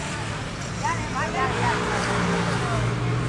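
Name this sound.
vehicle engine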